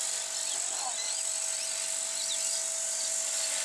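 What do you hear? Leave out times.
Align T-Rex 450 electric RC helicopter in flight, its motor and rotor giving a steady high whine.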